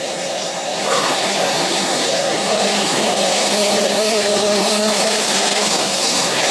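A pack of small two-stroke youth motocross bikes revving together at the start, then accelerating away at full throttle about a second in: many engines at once, rising in pitch.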